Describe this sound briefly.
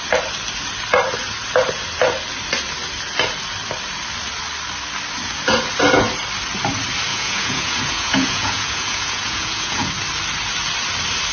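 Chopped vegetables sizzling in oil in a non-stick frying pan as they are stir-fried with a wooden spatula.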